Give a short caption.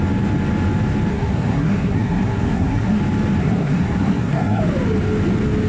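Steady cabin noise of a Boeing 787-8 climbing after takeoff: a low rumble of engines and airflow.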